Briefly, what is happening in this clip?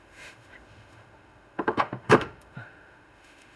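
Aluminium front control arm of a BMW E46 being worked loose by hand at its rear bushing mount: a brief scrape.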